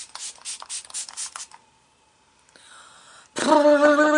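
A face-mist spray bottle pumped several times in quick succession, short hissing sprays about four or five a second. Near the end comes the loudest sound: a woman's voice holding one long steady note for about a second.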